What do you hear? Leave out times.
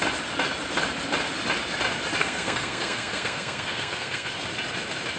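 Steam tank locomotive 94 1538 (a former Prussian T 16.1 0-10-0T) pulling away with a train.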